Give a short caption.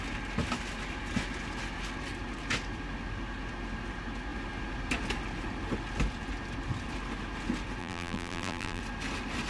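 Steady drone of the boat's engine.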